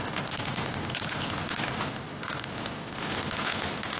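Crinkling and crackling of a Mamasuka pancake-mix packet being handled: a string of irregular sharp crackles.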